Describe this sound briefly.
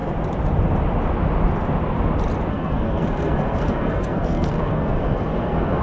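Sea water lapping and sloshing against a kayak's hull, with a few light clicks of handling.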